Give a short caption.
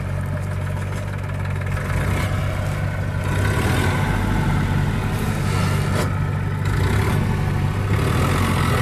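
Massey Ferguson 241 DI tractor's three-cylinder diesel engine running steadily under load as it pulls a trailer heaped with earth.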